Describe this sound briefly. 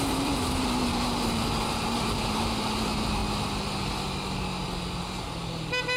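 Road traffic: motor vehicles' engines running.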